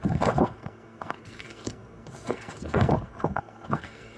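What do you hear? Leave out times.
Hand tools working leather on a workbench: scattered clicks, taps and short scrapes.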